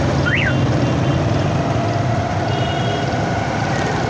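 Riding a motorcycle through city traffic: steady engine and road noise, with a brief high chirp just under half a second in.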